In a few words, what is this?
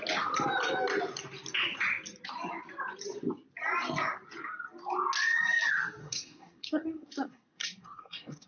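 voices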